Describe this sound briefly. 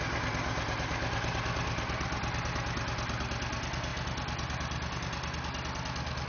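Yamaha XVS1300 Midnight Star's 60-degree V-twin idling steadily through its stock, undrilled exhaust, just after a start.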